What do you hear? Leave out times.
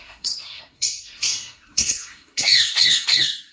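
A flock of caged budgerigars chirping and chattering in bouts of rapid high chirps, with short pauses and scattered single chirps between the bouts.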